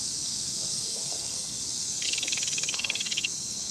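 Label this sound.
insects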